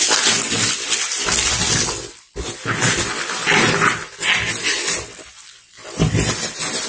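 Plastic bubble wrap rustling and crinkling as hands pull it open, in stretches with two short pauses, about two and a half seconds in and just after six.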